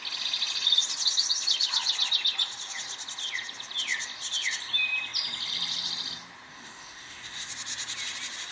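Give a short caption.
A wren singing near its nest box.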